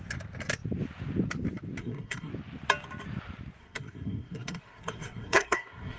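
Metal camping cookware clinking and rattling as it is handled on the stove: a dozen or so sharp clinks scattered through, several ringing briefly, over a low steady rumble.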